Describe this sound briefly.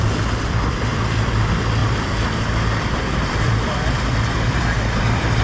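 Motorboat engine running steadily with a constant low hum, with wind on the microphone.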